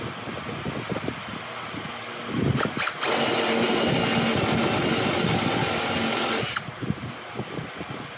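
Cordless drill boring into a softwood beam: two short trigger blips about three seconds in, then a steady run of about three and a half seconds that cuts off suddenly.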